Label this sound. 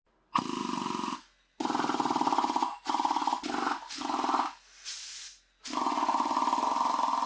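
power chisel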